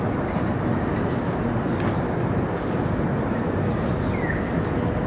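Steady low rumbling background noise, with a few faint short high chirps.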